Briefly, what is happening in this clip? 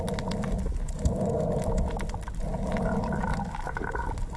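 Muffled underwater noise picked up by a camera held below the sea surface.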